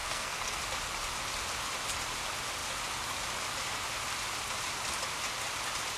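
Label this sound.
rain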